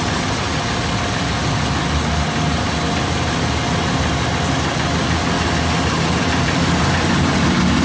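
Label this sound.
car engine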